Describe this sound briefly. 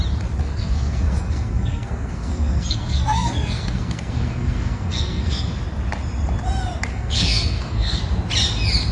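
Birds chirping in short bursts on and off over a steady low rumble.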